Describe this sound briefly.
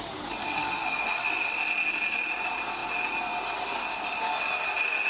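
A leaf-spring steel axe head ground against a spinning power grinding wheel.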